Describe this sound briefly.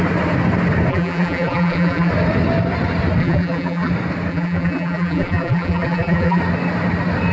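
Rice combine harvester's diesel engine running steadily close by, a continuous low hum.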